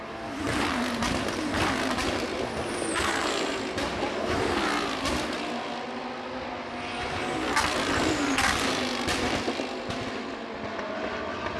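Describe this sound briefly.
Lamborghini Huracán GT3 race cars' 5.2-litre V10 engines at racing speed.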